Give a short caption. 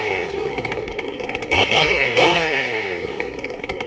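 Husqvarna 395 XP 94 cc two-stroke chainsaw with a dual-port muffler, idling steadily and revved in short throttle blips, each one rising and falling quickly in pitch.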